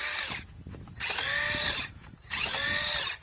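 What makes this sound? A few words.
RC car motor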